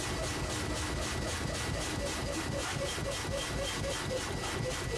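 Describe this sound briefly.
Semi truck's air brake system being bled down by repeated brake pedal applications with the diesel engine idling, while the low-air warning buzzer sounds as a steady high tone. The pressure is falling toward the point where the spring brakes take over and the protection valves pop out.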